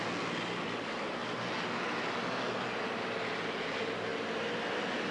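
Modified pulling tractor's engine running hard and steady under full load as it drags the weight-transfer sled. The commentators judge it not running well and short of power.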